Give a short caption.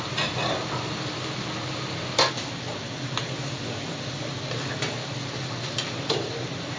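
Diced onions stir-fried in a wok over a high gas flame, with loud sizzling and the ladle stirring and scraping.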